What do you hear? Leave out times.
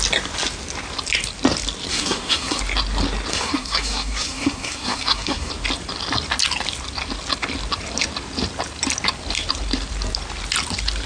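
Close-miked eating sounds: chewing and biting, with many small irregular clicks and taps as food is picked up by hand from the plates.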